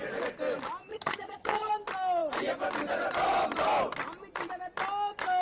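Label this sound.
chanting crowd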